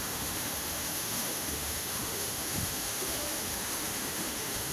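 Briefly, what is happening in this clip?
Small rock waterfall splashing into a shallow pool.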